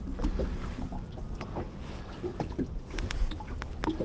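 Steady low rumble of water and wind around a small fishing boat drifting on a lake, with faint scattered clicks and taps.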